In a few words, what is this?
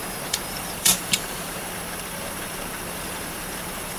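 craft knife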